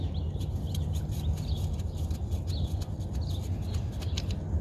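A small bird chirps in short repeated calls over a steady low rumble, with scattered light clicks and knocks as gloved hands work the power steering pump and its hoses loose.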